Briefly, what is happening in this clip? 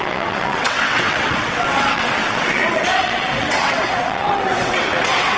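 Live ice hockey play in an arena: a steady wash of crowd and player voices with several sharp clacks of sticks and puck.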